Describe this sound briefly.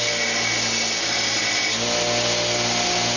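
Homemade 2x72 belt grinder running steadily.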